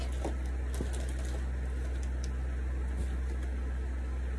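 Steady low hum throughout, with faint rustling and a few light clicks near the start from plastic-wrapped computer accessories being handled in a cardboard box.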